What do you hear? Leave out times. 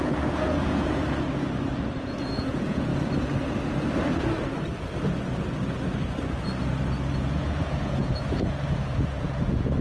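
Jeep Wrangler Unlimited's straight-six engine running at low revs as it crawls over a rocky trail, with a steady drone. Scattered clicks and knocks come from rocks shifting and cracking under the tyres.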